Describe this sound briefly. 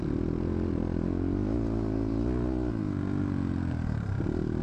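Dirt bike engine running while being ridden, its note rising and falling as the throttle opens and closes.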